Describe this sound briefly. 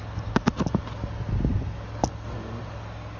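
Mazda Miata's right-side electric radiator fan, wired straight to a 12-volt battery, running with a steady low hum.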